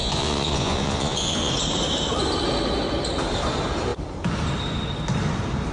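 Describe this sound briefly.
A basketball bouncing on a court during play, over a steady background of noise.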